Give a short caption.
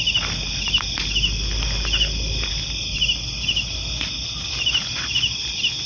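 Night insect chorus.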